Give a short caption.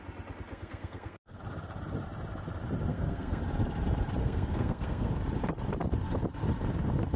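A sharp click.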